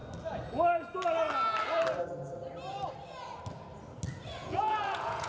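Players shouting to each other during an indoor five-a-side football game, with a few sharp thuds of the ball being kicked, heard in a large echoing sports hall.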